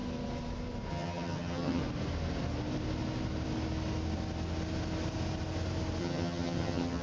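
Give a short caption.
Volvo B7TL double-decker bus's engine cooling fan whining loudly with a vacuum-cleaner-like 'hoover' sound, heard inside the bus over engine and road rumble. The whine holds a steady pitch for about half the time.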